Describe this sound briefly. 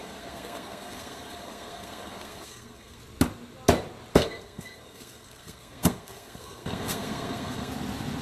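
Cleaver chopping through braised pig's trotters on a cutting board: sharp knocks at irregular intervals.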